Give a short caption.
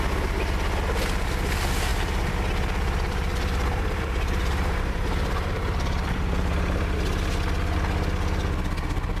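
A boat's engine running steadily: a loud, even low drone that holds the same pitch throughout.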